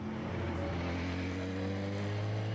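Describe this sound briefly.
Supercar and race-car engines accelerating hard, one car after another, their pitch climbing and dropping back through quick gear changes.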